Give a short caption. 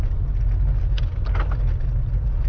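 Wind buffeting the microphone while riding a bicycle: a steady, loud low rumble.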